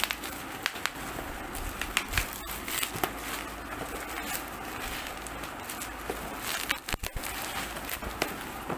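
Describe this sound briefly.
Plastic bubble-wrap mailer crinkling and crackling as hands handle and open it, in irregular bursts.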